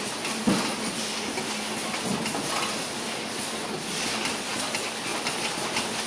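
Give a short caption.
Packing-line machinery running.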